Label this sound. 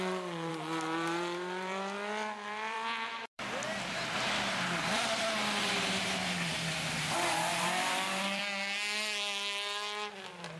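rally car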